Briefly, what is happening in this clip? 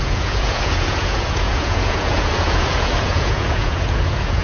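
Steady outdoor rushing of wind and sea water, with a heavy low rumble.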